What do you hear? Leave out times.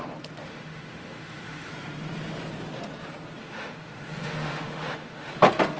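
Lexus GX470's 4.7-litre V8 engine running at a steady low crawl under light throttle while its tyres work over slickrock.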